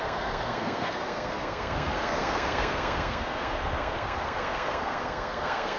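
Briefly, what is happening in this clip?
Shallow surf washing in over sand and seaweed at the water's edge, a steady rushing wash, with wind buffeting the microphone.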